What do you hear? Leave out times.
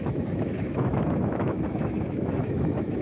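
Steady wind rush over the microphone of a moving motorcycle, mixed with the motorcycle's engine running and its tyres on a dirt road.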